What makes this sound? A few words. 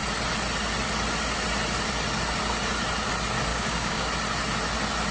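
van engine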